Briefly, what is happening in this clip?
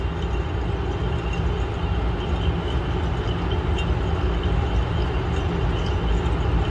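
Magnetic stirrer running, its stir bar spinning a thick mix of rose-petal extract and deer-musk soil in a large glass jar: a steady low rumble with faint scattered ticks.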